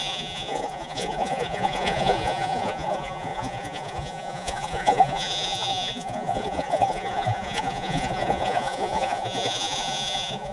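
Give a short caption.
Scuba diver breathing through a regulator underwater.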